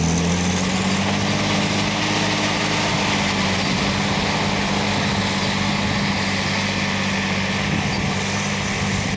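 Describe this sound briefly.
John Deere 8520 tractor's six-cylinder diesel engine working hard while pulling a five-furrow reversible plough through the soil. The engine note dips and recovers a few times, with a steady rush of noise underneath.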